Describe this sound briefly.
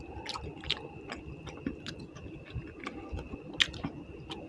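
A person chewing and smacking their lips while eating rice with fish curry, with frequent sharp wet mouth clicks at irregular intervals.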